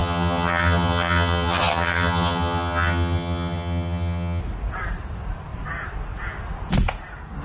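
Crows cawing at intervals of about a second. About one and a half seconds in, a Brocock Pathfinder air rifle fires once: a sharp crack with a second report a fraction of a second after it. A single heavy thump comes about six and a half seconds in.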